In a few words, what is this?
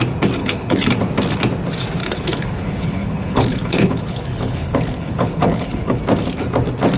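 ratchet wrench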